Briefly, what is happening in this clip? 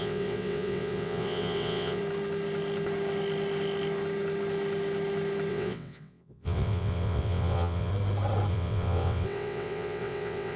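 Small metal lathe running and cutting a steel part held in a collet chuck: a steady motor hum with a held tone, in stretches broken by edits.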